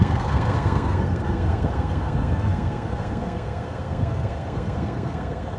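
A vehicle driving along a rough dirt road: a steady engine rumble mixed with road and wind noise.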